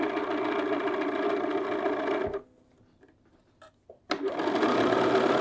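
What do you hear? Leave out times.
Bernina sewing machine stitching a seam through two layers of fabric.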